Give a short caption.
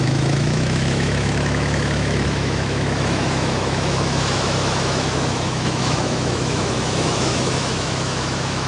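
Gulf of Mexico surf breaking and washing up the beach, a steady rushing noise.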